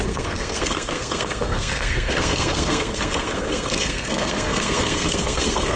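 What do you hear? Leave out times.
Riding noise from a Whyte E180RS electric mountain bike on a rough dirt and gravel trail: tyres crunching over stones, with frequent rattles and knocks from the chain and frame over bumps. Wind buffets the microphone throughout.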